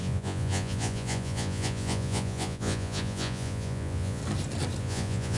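Barbed felting needle stabbing repeatedly into a core-wool bird body, a quick run of faint soft ticks, about four a second, over a low steady hum.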